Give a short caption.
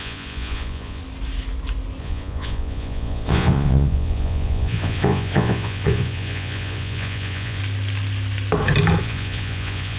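Vegetables and noodles sizzling in a non-stick wok as they are stir-fried with a wooden spatula, with scraping and sharp knocks of the spatula against the pan. A steady low hum runs underneath.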